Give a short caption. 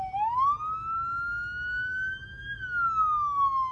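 Police car sirens on wail.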